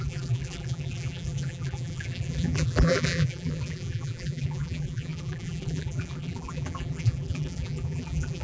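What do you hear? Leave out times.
Water dripping and trickling over a steady low hum.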